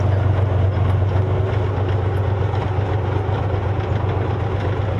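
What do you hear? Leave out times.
A tank's engine running steadily, with a strong deep hum under a rough mechanical drone.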